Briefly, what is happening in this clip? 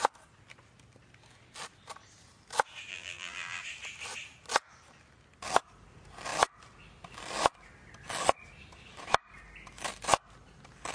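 A large knife scraping the skin off a piece of ginger in short rasping strokes, with scattered small clicks.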